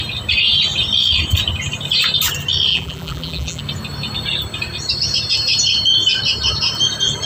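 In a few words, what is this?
bird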